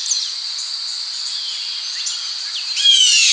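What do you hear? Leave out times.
Wild birds calling over a steady high-pitched hiss.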